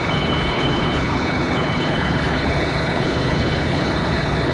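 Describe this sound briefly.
Mori Seiki SV-400 vertical machining center running with a steady mechanical hum.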